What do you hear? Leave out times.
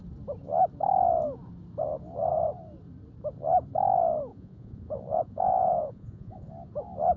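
Spotted dove (tekukur) cooing.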